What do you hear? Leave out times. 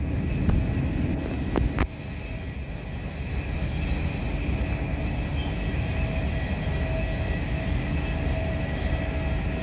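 Passenger train running along the line, heard from inside the carriage.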